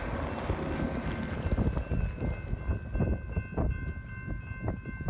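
Strong wind buffeting the microphone in uneven gusts, with steady high tones held across the whole stretch from the approaching BNSF freight train's horn.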